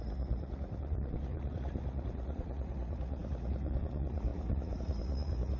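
Wind buffeting the microphone: a loud, steady, fluttering rumble.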